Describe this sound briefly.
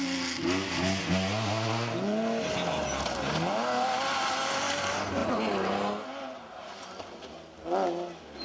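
Cross-country rally 4x4 engines revving hard on a dirt stage, the pitch climbing and dropping again and again as they run through the gears and lift off.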